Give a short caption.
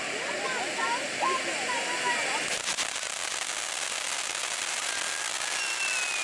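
Crackling Silver Dragon firework fountain spraying sparks with a dense hiss and crackle.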